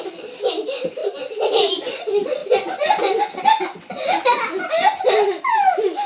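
Young children laughing almost without pause as they spin each other around, their high voices rising and falling.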